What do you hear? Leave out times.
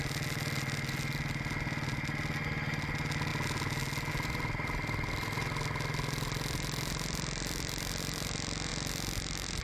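Motorcycle engine running steadily while riding at road speed, mixed with rushing wind and road noise over the microphone.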